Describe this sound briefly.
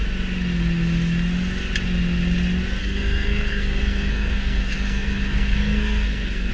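Straight-piped C4 Corvette V8 under way, heard from inside the cabin.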